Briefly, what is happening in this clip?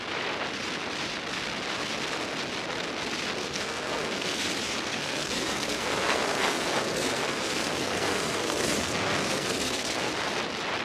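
Steady hiss of skis running over snow, mixed with wind rushing over the microphone while skiing downhill.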